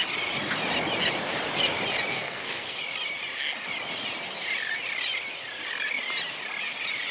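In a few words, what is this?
bird flock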